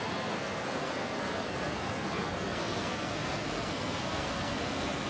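Waterfall: water falling heavily onto rocks, a steady, even rushing noise.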